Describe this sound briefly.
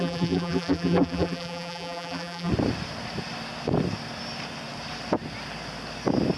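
Wind buffeting the microphone in repeated short gusts.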